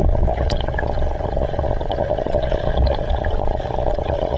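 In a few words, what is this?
underwater water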